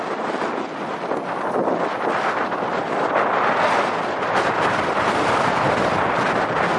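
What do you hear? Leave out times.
Engine of a first-generation Mazda MX-5 working under load as the car crawls over grass, mixed with wind buffeting the microphone.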